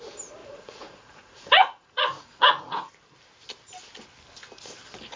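Mastiff puppy barking: three short barks about one and a half seconds in, roughly half a second apart, followed by a softer fourth.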